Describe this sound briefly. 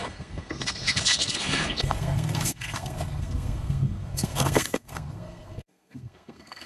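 Car tyres rolling slowly over asphalt and crushing small objects: a string of crackles, crunches and a low tyre rumble, broken by sudden cuts.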